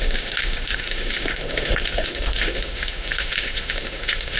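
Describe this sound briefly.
Underwater sound heard by a submerged camera: a muffled water rush with many scattered sharp clicks and crackles throughout.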